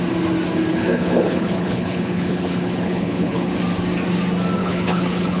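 Whiteboard eraser rubbing across a whiteboard, wiping off marker writing, over a steady low hum.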